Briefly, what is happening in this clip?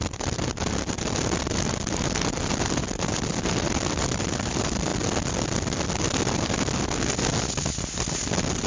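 Steady wind rush over a helmet-mounted microphone while riding, with the 2019 Suzuki V-Strom 650's V-twin engine running underneath.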